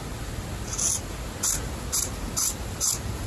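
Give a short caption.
Sewing scissors snipping through folded fabric.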